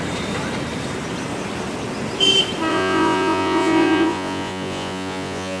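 A railway locomotive horn sounds one steady blast of about a second and a half, just after a short, loud, high-pitched toot, over a steady background hiss.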